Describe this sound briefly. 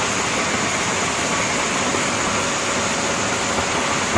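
Hydro-Force spinner tile-and-grout cleaning tool running over ceramic floor tile: a steady hiss of pressurised spray jets under the spinning hood and vacuum suction pulling the dirty water up the recovery hose.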